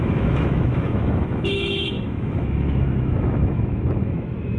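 Wind rush and motorcycle engine and road noise while riding. A short horn toot sounds about two seconds in.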